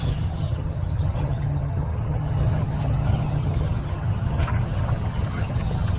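RC rock crawler's brushless outrunner motor and drivetrain humming steadily at crawling speed as the truck climbs over boulders.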